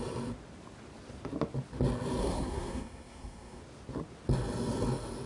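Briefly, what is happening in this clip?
An embroidery needle popping through taut hooped fabric.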